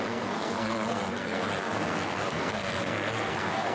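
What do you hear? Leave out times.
A pack of MX2 motocross bikes racing past together, many engines revving over each other and their pitch rising and falling as the riders go over the jumps.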